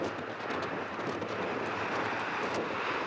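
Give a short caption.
McDonnell Douglas MD-11 airliner's jet engines running at high thrust on a wet runway.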